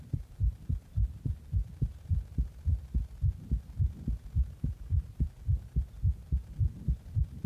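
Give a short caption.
A human heartbeat recorded close up: steady, regular low thumps. It is the heart after drinking an energy drink in the bath and pressing on the chest.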